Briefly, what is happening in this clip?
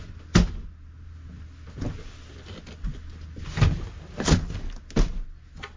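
Irregular knocks and thumps.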